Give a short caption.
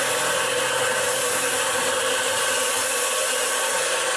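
Precision Matthews PM25MV CNC mill boring aluminum with a 1/4-inch three-flute stub end mill at 2500 RPM: a steady whir and hiss of the spindle, the cut and the coolant spray.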